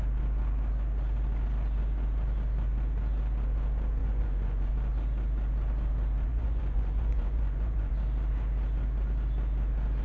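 A steady low hum with an even faint hiss above it, unchanging throughout.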